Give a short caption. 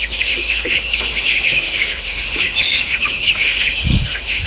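A large flock of young chickens and goslings peeping without a break: many short, high chirps overlapping.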